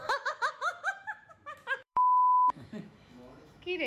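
A woman laughing in quick bursts for about two seconds, then a loud, steady single-pitch censor bleep lasting about half a second.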